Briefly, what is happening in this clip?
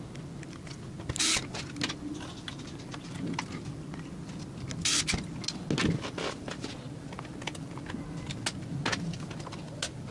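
Scattered light clicks and taps of small laptop parts, screws and tools being handled and fitted into a laptop's plastic bottom case.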